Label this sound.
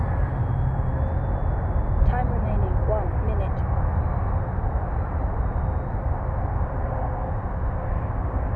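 RC plane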